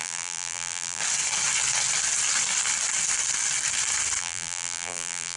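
Freshly added chopped onions sizzling in hot mustard oil in a kadhai: a steady frying hiss with scattered small pops.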